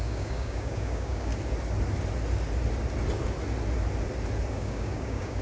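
Steady low rumble of an Amtrak passenger train running along the track, heard from inside the coach car.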